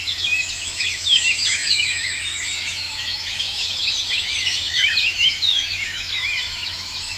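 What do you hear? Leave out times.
Dawn chorus: many birds chirping and twittering densely and continuously, overlapping one another.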